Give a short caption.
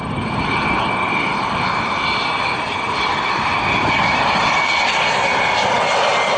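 Jet aircraft engines running at an airport: a continuous rushing noise from passing regional jets and a business jet.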